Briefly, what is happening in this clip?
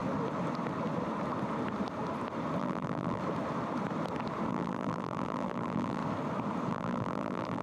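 Steady rushing noise of running water.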